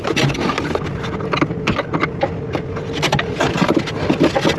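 Irregular clicks, taps and scrapes of a screwdriver and fingers prying at the plastic safety lock of the EVAP vent valve's electrical connector.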